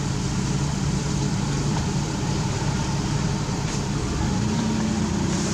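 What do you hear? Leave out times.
A steady low drone under a constant hiss, like a motor running.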